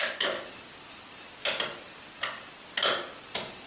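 Clicks of a small plastic IKEA Shortcut button being pressed repeatedly, about seven clicks, several in quick pairs, the loudest about three seconds in. The paired lamp stays lit throughout: the button switches the light on but not off.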